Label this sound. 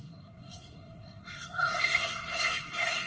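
peafowl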